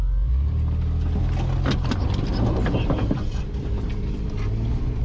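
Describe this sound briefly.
Off-road 4x4's engine running at low revs as it crawls through dense brush.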